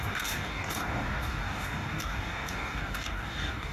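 Someone chewing a crunchy chip with the mouth close to the microphone: faint, scattered crunches over a low background hiss.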